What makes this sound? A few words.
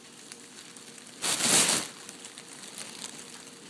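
cicada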